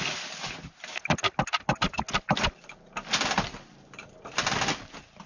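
Footsteps crunching through snow and dry leaves, broken in the middle by a quick run of sharp knocks and clatter as wood and tools are handled.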